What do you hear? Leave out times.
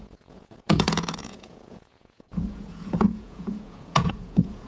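Backgammon checkers clacking down and sliding across a wooden board as moves are played, in irregular sharp knocks with a few short scrapes, and a pair of dice thrown onto the board.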